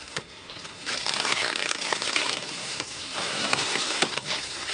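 Plastic stretch wrap being ripped and pulled off a wooden shipping crate, crinkling and crackling. A couple of sharp clicks come at the start, and it gets louder and denser about a second in.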